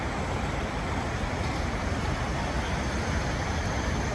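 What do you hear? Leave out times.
Steady city street traffic noise: a constant low rumble of passing cars with a wash of hiss above it.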